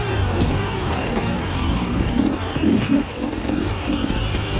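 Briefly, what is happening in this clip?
KTM dirt bike engine running under load on a rough trail, its pitch rising and falling with the throttle, with wind noise and a few knocks from the bumps.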